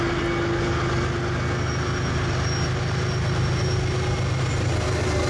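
BNSF freight train's lead GE ES44DC and ES44C4 diesel locomotives approaching and passing close, engines running loud and steady with a strong low hum. A thin, high wheel squeal sets in about one and a half seconds in.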